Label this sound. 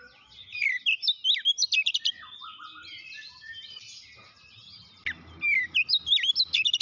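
magpie-robin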